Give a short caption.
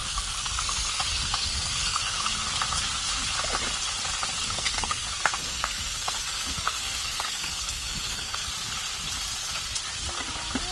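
Meat frying in hot oil in a pan over a wood fire.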